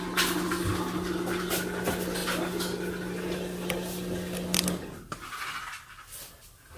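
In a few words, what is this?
appliance hum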